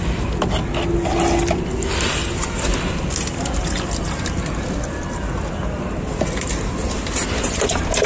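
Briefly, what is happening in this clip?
Water poured onto the soil of a potted plant.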